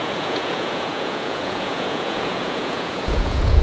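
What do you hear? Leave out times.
A fast river rushing steadily over rapids.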